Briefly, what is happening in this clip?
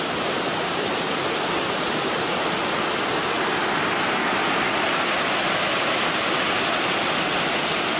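Mountain stream rushing over rocks: a steady, even rush of water.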